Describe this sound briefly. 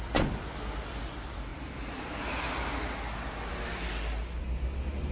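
Hino Ranger FM 260 JD dump truck's diesel engine running as the truck drives.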